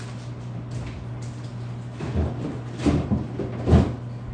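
Refrigerator door being opened and handled, with a few dull thuds and knocks, the loudest near the end.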